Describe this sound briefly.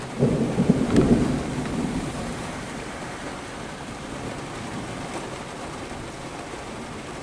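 Two thunder peals over a steady hiss, heard from inside a car.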